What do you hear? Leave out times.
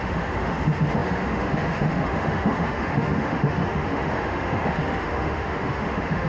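Electric suburban local train running on the rails, heard from inside the carriage, with wheels clattering over the rail joints.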